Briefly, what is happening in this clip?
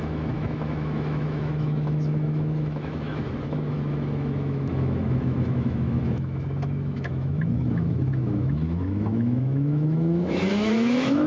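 Mazda RX-7's rotary engine heard from inside the cabin under hard driving.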